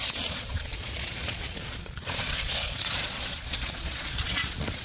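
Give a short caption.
Hands sloshing and splashing through shallow muddy water among water hyacinth, in irregular bursts with a few sharp splashes.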